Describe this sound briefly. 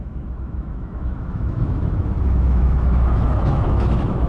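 A passing motor vehicle.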